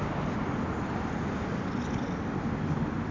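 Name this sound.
cat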